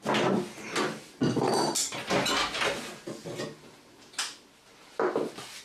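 Metal hand tools clinking and clanking: water-pump pliers and an adjustable spanner working a compression elbow off a copper pipe, then being set down on wooden floorboards. A run of separate knocks, busiest in the first half.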